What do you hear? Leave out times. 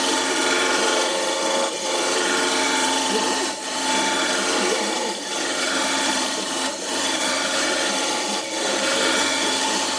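Wood lathe running with a wooden spindle being worked by hand as it spins: a steady motor hum under a rasping rub of wood.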